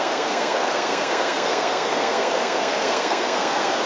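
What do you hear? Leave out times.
Steady rush of river rapids flowing over rocks.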